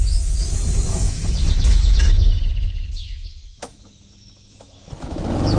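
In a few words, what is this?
birds and engine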